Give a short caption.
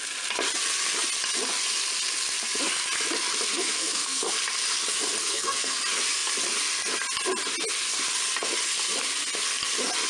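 Chunks of raw chicken sizzling steadily in hot olive oil in the bowl of a Cookeo multicooker on its browning setting. A wooden spoon scrapes and knocks against the bowl as the pieces are stirred.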